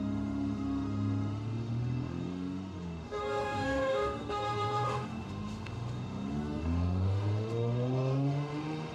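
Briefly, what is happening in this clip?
Classic cars driving past one after another, engines running and rising in pitch as they pull away.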